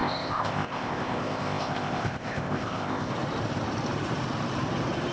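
Dense motorbike and scooter traffic: many small engines running together with road noise, heard from the saddle of a scooter riding in the thick of it.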